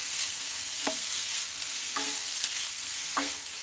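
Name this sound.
frying food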